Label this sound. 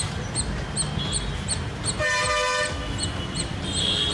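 squirrel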